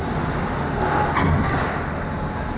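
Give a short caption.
Ice hockey rink ambience: a steady low rumble and hiss.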